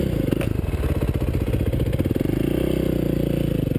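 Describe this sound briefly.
KTM 530 XC-W's single-cylinder four-stroke dirt-bike engine running under constantly changing throttle, its pitch rising and falling as the bike is ridden over rough trail.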